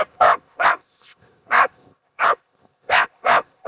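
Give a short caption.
Hunting dog barking repeatedly into an armadillo burrow.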